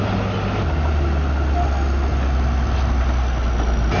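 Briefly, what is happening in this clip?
Heavy diesel earthmoving machinery running steadily, its engine note dropping to a lower pitch at times, with scattered clicks and knocks.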